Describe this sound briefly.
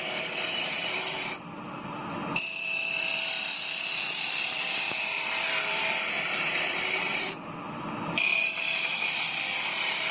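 Gouge cutting the inside of a kiln-dried ash bowl spinning on a wood lathe: a continuous shearing hiss of wood being cut over the steady hum of the running lathe.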